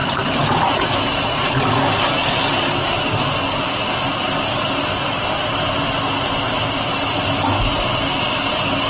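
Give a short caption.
Water running steadily into a basin.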